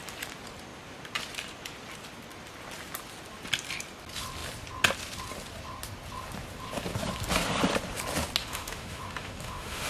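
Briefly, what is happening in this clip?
Dry sticks and leaf litter crackling and rustling as firewood is handled and laid on a small wood fire.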